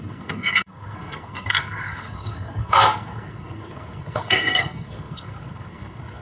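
Metal kitchen utensils clinking: four sharp clinks a second or so apart, the loudest about halfway through.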